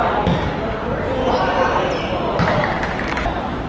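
A football being kicked on a pitch: two dull thuds about two seconds apart, over players' voices calling.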